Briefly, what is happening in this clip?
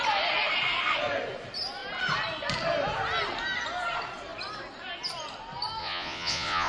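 Volleyball rally in a gym: the ball being struck and bouncing, over constant crowd and player voices, echoing in the hall.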